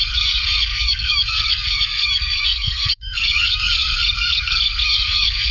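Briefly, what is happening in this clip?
A flock of gulls calling densely over one another, many overlapping cries with no pause.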